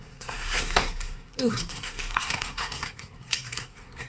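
Packaging of a brush-cleaning pad being handled and opened by hand: a run of light clicks, taps and rustles.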